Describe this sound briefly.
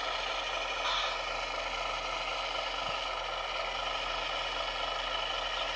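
Radio-controlled scale model construction machines (a wheel loader and an excavator) running, with a steady mechanical whine of their small motors and gears and an occasional click.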